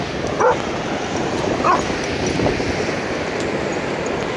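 Dogs at play barking: two short yipping barks about a second apart and a fainter one soon after, over a steady rush of surf and wind.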